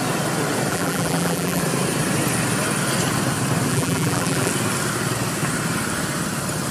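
Steady outdoor background noise: an even hiss with a faint low hum and no distinct events.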